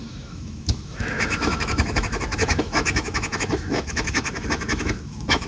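A coin scratching the coating off a paper scratch-off lottery ticket in a quick run of short strokes, after a single click about half a second in; the scratching stops briefly near the end, then one more stroke.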